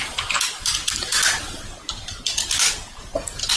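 Keystrokes on a computer keyboard: about eight faint, scattered key clicks as a short command is typed and entered.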